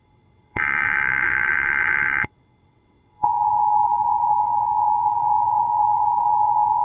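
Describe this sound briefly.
Emergency Alert System broadcast tones.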